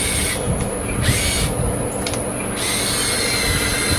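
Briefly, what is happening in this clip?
Small electric motors and gearboxes of a Huina 1580 RC excavator whirring, with a higher whine that cuts out and back in several times as different functions are worked.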